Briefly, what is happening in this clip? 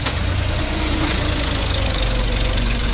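Fiat 480 tractor's three-cylinder diesel engine running under load as its front dozer blade pushes stone rubble.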